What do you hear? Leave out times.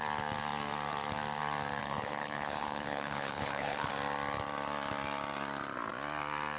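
Small grass-cutter engine driving a homemade mini motorbike, running under load as it is ridden.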